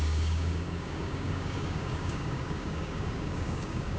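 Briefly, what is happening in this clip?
Hitachi 350H hydraulic excavator's diesel engine working under load as it digs and loads sand into a dump truck.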